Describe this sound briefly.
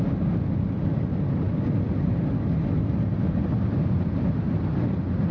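Airliner cabin noise in flight: an even, steady low rumble of engines and airflow, used as white noise.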